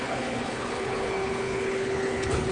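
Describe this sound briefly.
Steady mechanical hum of a powered-up Femco Durga 25E CNC lathe standing idle with its spindle stopped, with a few sharp clicks scattered through.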